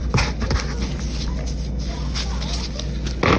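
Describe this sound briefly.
Gloved hands crushing and crumbling dried balls of Ajax cleanser paste in loose powder.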